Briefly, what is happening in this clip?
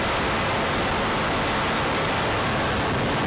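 Radio-controlled FPV aircraft in flight, heard through its onboard camera microphone. A steady, loud rush of propeller and wind noise carries a faint, even motor whine.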